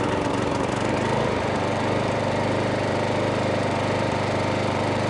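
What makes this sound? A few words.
lawn mower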